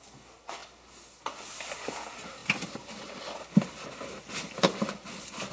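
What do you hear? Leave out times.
Hand tools at work on a car's rear seat-base frame: irregular clicks, knocks and rustling as its 12 mm bolts are undone with a socket wrench.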